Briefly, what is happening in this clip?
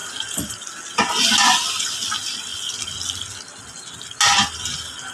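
Kofta curry bubbling in a non-stick pan after water has been added: a steady hiss that gradually dies down. A wooden spoon stirs it and knocks against the pan several times.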